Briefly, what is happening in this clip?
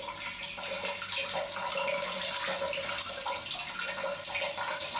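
Tap water running steadily into a tiled bathroom, with small irregular splashes.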